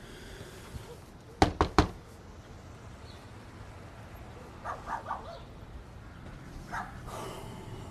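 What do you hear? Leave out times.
Three quick, loud knocks on a front door, close together.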